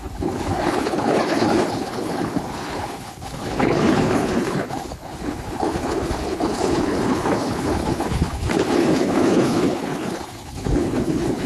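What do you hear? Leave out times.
Wind rushing over the microphone while skiing downhill, with skis scraping on the snow.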